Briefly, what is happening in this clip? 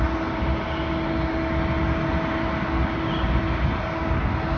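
Jet airliner engines running steadily.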